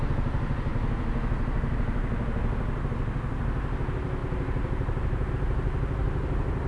Alfold Bypass, Cranleigh, UK - chinook
slightly noisy and too many cars but a distant Chinook helicopter circling the aerodrome always sounds menacing.
tascam dr40x with matched pair of rode nt5's